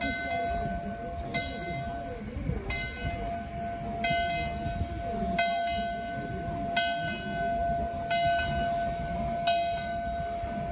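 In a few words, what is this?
locomotive bell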